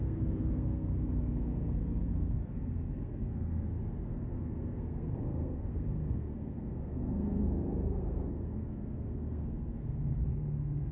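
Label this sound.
car engine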